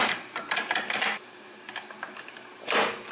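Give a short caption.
Plastic toy building bricks and gear-wheel parts clicking, knocking and snapping together as they are handled and fitted. The clicking is scattered.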